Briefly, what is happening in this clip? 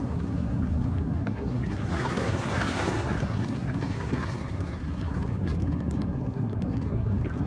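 Harbour waterside ambience.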